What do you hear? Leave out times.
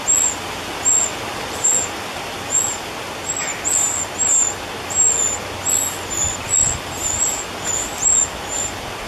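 Wren nestlings begging for food.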